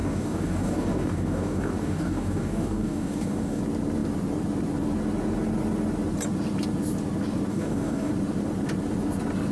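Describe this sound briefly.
Car engine running steadily at low speed, a constant low hum with a few faint clicks and ticks over it.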